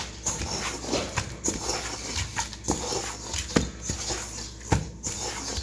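Hands squeezing and folding stiff chocolate cookie dough in a stainless steel bowl: irregular soft squelches with scattered knocks against the metal, a couple louder near the end.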